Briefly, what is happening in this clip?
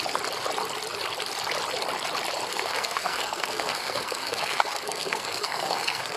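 Shallow rocky stream running over and around rocks, a steady, even trickle and babble of water.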